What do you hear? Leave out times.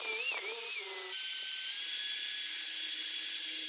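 Wire wheels spinning against rusty metal.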